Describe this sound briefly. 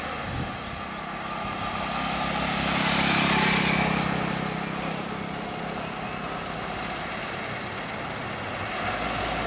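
Road traffic passing close: a heavy truck's diesel engine and a motorcycle running by, with a steady engine hum throughout.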